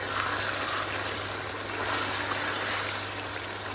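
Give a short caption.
Chicken and potato curry sizzling gently in an aluminium pot as it is fried on low heat and stirred with a wooden spoon, with a few light clicks of the spoon against the pan.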